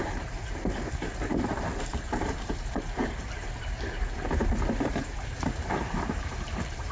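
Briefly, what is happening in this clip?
Footsteps crunching on icy, sleet-covered ground.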